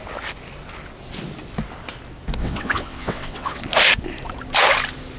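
Fish feed pellets thrown onto a pond, landing as two short pattering showers on the water about three and a half and four and a half seconds in, with small scattered plops and ticks before them. A satisfying sound.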